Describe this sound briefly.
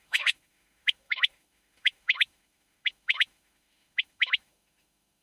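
Common quail calling.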